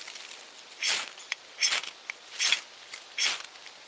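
A knife blade scraping a piece of dry, spongy punk wood into fine tinder. It makes about four short scraping strokes a little under a second apart.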